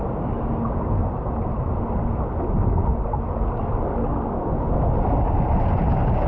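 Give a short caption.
Water running down a fibreglass water slide.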